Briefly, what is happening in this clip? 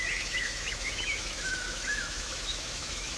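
Garden pond water trickling and splashing steadily.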